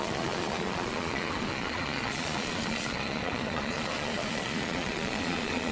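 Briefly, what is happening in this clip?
Steam train running, a steady rumble that grows louder.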